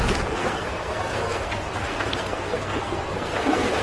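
Fast mountain trout stream rushing steadily over rocks, with a short low thump right at the start.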